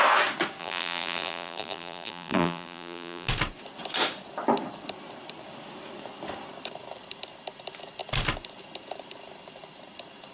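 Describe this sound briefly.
Hand tools being set down and arranged on a wooden table and cutting mat.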